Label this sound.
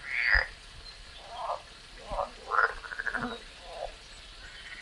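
frog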